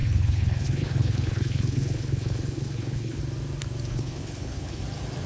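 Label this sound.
vehicle engine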